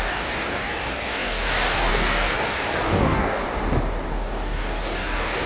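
Beach surf washing up over the sand and draining back, a steady hiss that swells about one and a half seconds in. Wind buffets the microphone in low gusts.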